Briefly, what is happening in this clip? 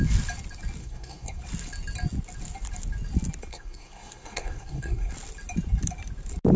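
Small bells on a grazing flock of sheep clinking faintly and irregularly, over a low rumble.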